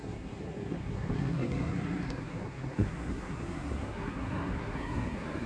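City street traffic: motor vehicles driving past, one passing close and swelling then fading in the first half, with wind buffeting the microphone. A single short knock about halfway through.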